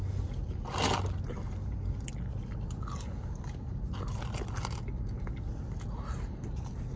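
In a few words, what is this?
chewing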